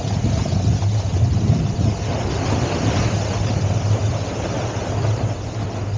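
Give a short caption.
Wind buffeting the microphone of a camera carried down a ski run, over the steady hiss of skis sliding through wet, slushy spring snow.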